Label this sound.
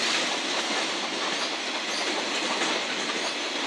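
freight train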